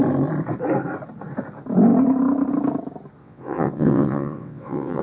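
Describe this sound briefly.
Lion roaring on the MGM logo's soundtrack.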